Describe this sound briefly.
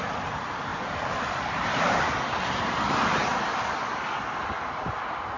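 Freeway traffic rushing past.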